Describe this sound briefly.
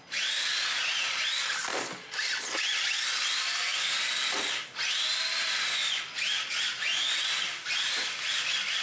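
Two Tamiya TT-01E radio-controlled cars with 20-turn brushed electric motors drifting on a concrete floor. Their motors and gears whine, rising and falling in pitch as the throttle is worked, over the hiss of tyres sliding, with occasional short knocks.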